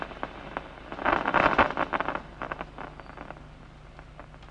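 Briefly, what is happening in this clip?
Locust DCMD neuron's action potentials heard through an amplifier's audio monitor: scattered single clicks.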